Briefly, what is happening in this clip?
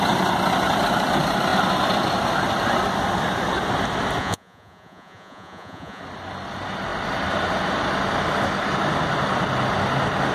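Fire engine's diesel engine running as the truck moves slowly on cobbles.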